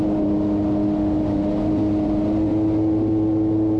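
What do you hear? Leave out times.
Hangar 9 Timber 110 radio-controlled model plane's motor and propeller, heard from a camera on the plane.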